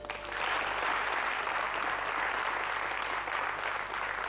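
Audience applauding, starting just as the last sung note of the mugham ends and continuing as an even clapping.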